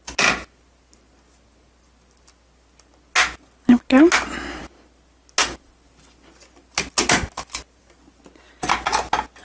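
Clear acrylic stamps and the plastic lid of a stamping platform being handled: a string of separate sharp clicks and taps as the stamps are set down and the clear lid is closed onto them and lifted away.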